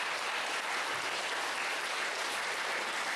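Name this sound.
audience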